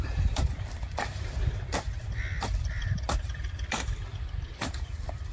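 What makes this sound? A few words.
hoe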